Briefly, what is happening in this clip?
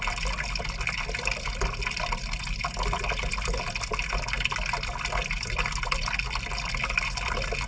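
LG top-load washing machine filling: water pours from the inlet onto the wet laundry and splashes into the tub, heard from inside the drum as a steady rush.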